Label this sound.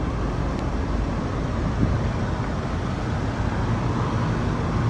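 fuel door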